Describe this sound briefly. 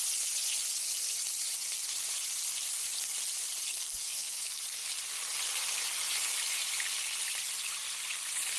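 Round fish steaks frying in hot oil in a kadai.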